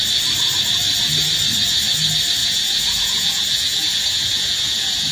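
Steady, high-pitched drone of insects calling, with a faint fast pulse in it and no break.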